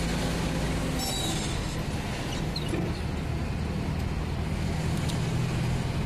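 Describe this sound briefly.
Car driving, heard from inside the cabin: a steady low engine hum and road rumble.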